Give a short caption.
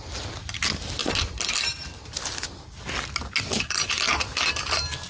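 Metal tent stakes clinking and scraping as they are worked out of the ground with the hook of a tent hammer: a scatter of sharp metallic clinks.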